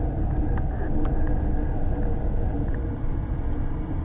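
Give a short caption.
Underwater noise picked up through a camera's waterproof housing: a steady low rumble.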